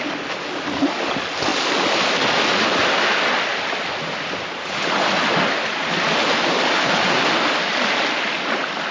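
Sea waves washing onto the shore, the surf swelling twice.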